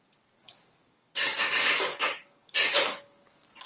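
Power impact gun with an 11 mm socket run in two bursts, one about a second long and a shorter one, undoing a fastener on an engine.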